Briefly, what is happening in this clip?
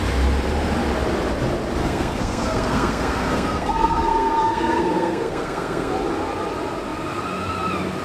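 Steel roller coaster (the Incredible Hulk Coaster) running.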